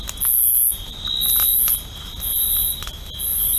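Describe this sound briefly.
Night insects chirping in a steady rhythm.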